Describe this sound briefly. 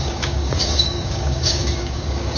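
Helical gears and roller bearings of an open two-stage helical gearbox being turned slowly by hand at the input shaft, giving light, irregular metallic ticks over a steady low rumble.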